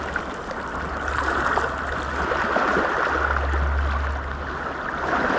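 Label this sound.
ocean waves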